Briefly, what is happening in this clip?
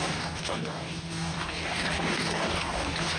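Water lapping and splashing as a dachshund swims, over a steady low hum.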